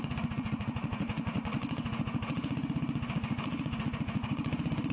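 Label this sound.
ATV engine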